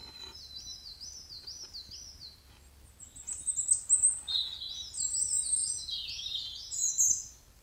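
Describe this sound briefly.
Small songbirds singing in woodland: repeated high, rapid trilling phrases that come and go several times, heard faintly. A few soft taps sound along with them.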